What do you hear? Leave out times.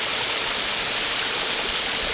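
Water rushing steadily over rocks in a small creek fed by a wet-weather waterfall, a constant even hiss with no breaks.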